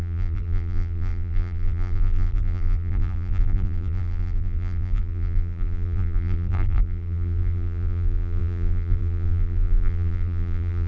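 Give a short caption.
Cessna 172's engine and propeller running at low power as it rolls out after landing and taxis, heard inside the cockpit as a loud, steady low drone.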